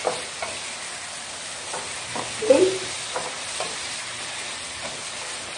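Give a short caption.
Patola (sponge gourd) and carrot chunks frying in a pan with a steady sizzle, while a wooden spatula stirs and scrapes them, clicking against the pan a few times.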